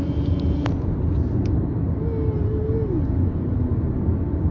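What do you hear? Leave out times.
Steady low rumble of road and engine noise from inside a moving car.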